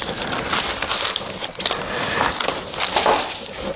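Paper and packaging crinkling as they are handled, with a few sharp clicks, the sharpest about three seconds in.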